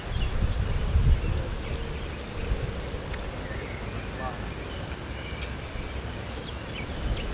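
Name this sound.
bird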